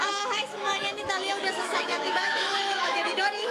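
Several people talking over one another: indistinct chatter, with no clear words.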